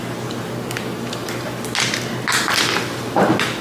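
A plastic water bottle being handled and drunk from: a few short clicks and crackles from about two seconds in, over a low steady room hum.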